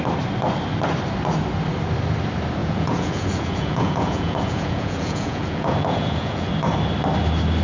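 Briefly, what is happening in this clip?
Marker pen writing on a whiteboard: a run of short, irregular strokes and taps, over a steady low hum.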